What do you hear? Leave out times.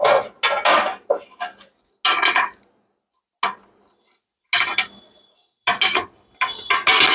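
Hard plastic parts being handled and knocked together.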